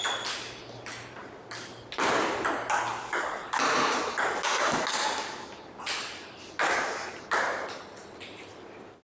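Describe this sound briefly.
Table tennis rallies: a celluloid-type ball clicking off the table and the rubber-faced bats in quick, irregular runs, with pauses between points.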